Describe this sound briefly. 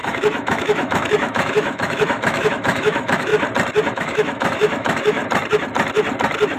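Slow-running Mughal Sons (Daska) 20 BHP diesel oil engine, rated 275 rpm, belt-driving a flour chakki.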